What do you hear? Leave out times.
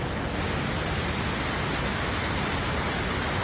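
Steady rush of river water.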